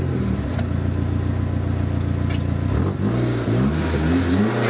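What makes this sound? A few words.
car engine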